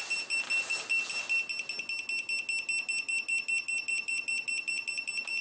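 AS8700A handheld carbon monoxide meter's alarm beeping rapidly at a steady high pitch, several beeps a second. It is warning of a high CO reading, about 200 ppm, from smouldering fireplace ashes with the chimney closed.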